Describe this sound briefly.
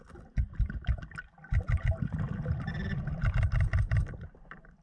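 Underwater rumbling and churning heard through a submerged camera, with a steady motor-like hum running through it.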